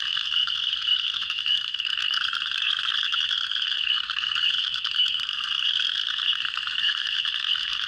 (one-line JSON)
{"title": "Lunsford Corner, Lake Maumelle, Arkansas, USA - Cricket frogs and spring peepers near Lake Maumelle, March 18, 2020", "date": "2020-03-18 19:45:00", "description": "March 18, 2020... recorded ~ 7:45 pm on warm evening after many days of rain, near Lake Maumelle, central Arkansas, USA. Cricket frogs and spring peepers are the main frog calls. Recorded using old Telinga microphones (obsolete) and a Sony D50 recorder.", "latitude": "34.91", "longitude": "-92.55", "altitude": "106", "timezone": "America/Chicago"}